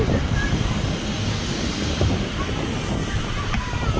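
Steady, loud wind buffeting the microphone of a camera riding on an open, fast-circling rocket ride.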